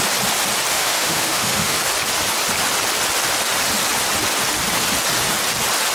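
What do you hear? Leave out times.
Heavy rain falling steadily in a storm, with low rumbles of thunder coming and going.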